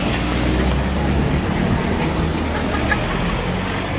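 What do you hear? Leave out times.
A motor vehicle's engine running close by, a steady low hum under street traffic noise.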